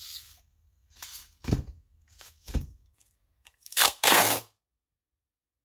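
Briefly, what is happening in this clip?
Packing noises: a cardboard mailer handled and folded, with sharp knocks and a few short rasps of packing tape pulled off the roll.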